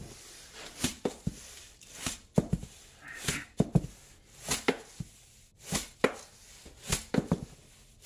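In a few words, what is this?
scraper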